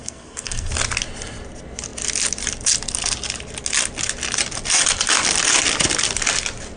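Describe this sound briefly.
Wrapping on a trading-card hobby box and its pack being torn open and crinkled by hand: irregular rustles, tears and small clicks.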